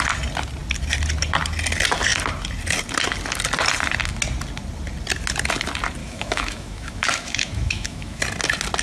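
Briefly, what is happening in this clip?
A snap-off utility knife is cutting into a bar of soap. It makes a rapid, irregular run of crisp scrapes and cracks as shavings break away.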